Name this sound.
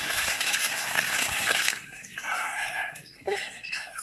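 pouring water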